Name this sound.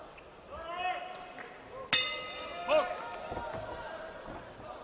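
bell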